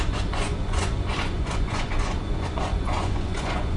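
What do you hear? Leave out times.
Can of expanding foam being dispensed through its straw nozzle: a dense, irregular crackling sputter as the can, running nearly empty, spits out foam. A steady low hum sits underneath.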